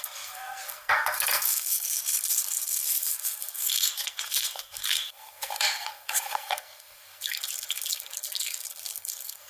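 Asparagus spears being laid in a glass baking dish, giving a series of sharp clicks and taps against the glass, loudest between about four and seven seconds in. Near the end there is a softer rustle as a cardboard butter carton is handled.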